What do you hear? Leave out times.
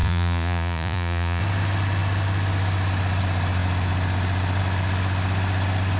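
Farm tractor engine running as a bogged tractor is worked out of the mud.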